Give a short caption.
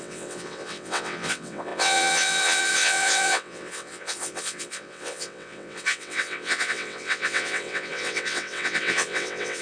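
Irregular metallic clicks and knocks of hand tools working bolts and nuts on a Beetle engine being bolted back to its gearbox.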